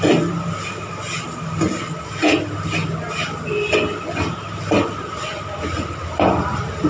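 Wooden spatula scraping and knocking against a metal kadhai while stirring a thick mashed potato and soya mixture. The strokes come irregularly, a few seconds apart, with the sharpest knock near the end, over a faint steady hum.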